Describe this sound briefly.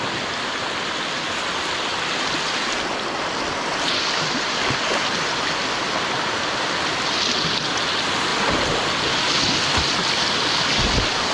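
White-water river rapids rushing steadily.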